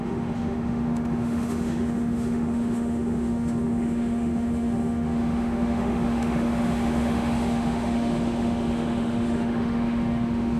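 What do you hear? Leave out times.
Roadside ambience: a steady low hum throughout.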